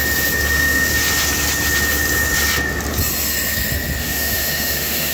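Garden hose spray nozzle jetting water onto an air conditioner's outdoor condenser coil to rinse it clean: a steady hiss of spray over a steady low rumble.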